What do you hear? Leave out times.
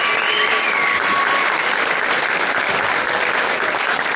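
Audience applauding and cheering: dense clapping throughout.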